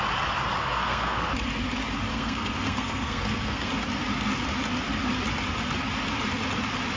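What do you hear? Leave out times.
OO gauge model trains running on the layout. First comes a rushing rolling noise as model HST coaches pass.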